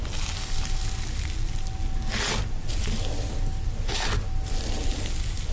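Thick tan slime being pressed, pulled and folded by hand, giving three short crackling, tearing squelches about two seconds apart.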